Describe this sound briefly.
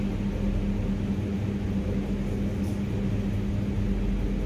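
Ceiling fan running with a steady, even hum and a low drone that does not change.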